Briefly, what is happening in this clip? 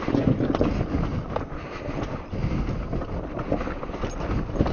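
Dual-sport motorcycle picking its way down a steep hill of loose rock, engine running low, with rocks knocking and clattering under the tyres throughout.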